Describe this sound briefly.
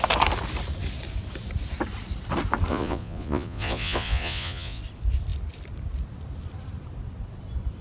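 Large sheets of paper being handled and laid down on concrete.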